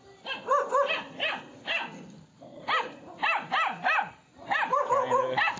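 Dog barking in a rapid run of about a dozen short, sharp barks, rising and falling in pitch. The dog is agitated, and a lower, drawn-out call comes near the end.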